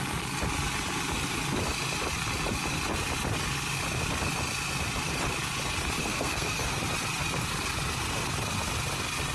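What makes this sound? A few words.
engine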